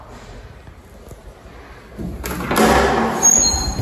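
Landing door of a 1978 ZREMB passenger lift being unlatched and opened: quiet at first, then a click and a loud metallic clunk with a ringing tail a little under three seconds in, followed by a brief high squeak.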